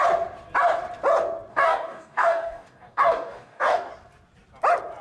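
Police dog barking repeatedly: about eight loud, sharp barks, roughly one every half second to a second, stopping shortly before the end.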